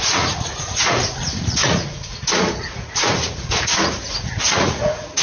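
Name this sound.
hoe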